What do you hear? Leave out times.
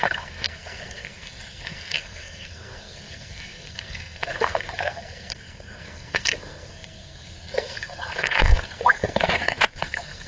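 Shallow river water splashing and sloshing in irregular bursts.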